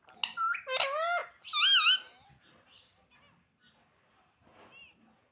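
Indian ringneck parakeet calling: a run of loud, high-pitched calls with swooping pitch about a half to two seconds in, then softer, scattered chatter.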